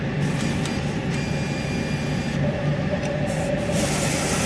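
Roland SP-540V wide-format inkjet printer running its vertical alignment test print: a steady mechanical hum, with a higher steady tone joining about two and a half seconds in.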